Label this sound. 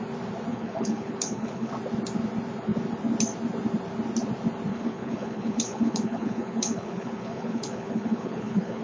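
computer mouse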